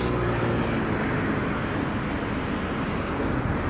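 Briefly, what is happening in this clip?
Steady road-traffic noise.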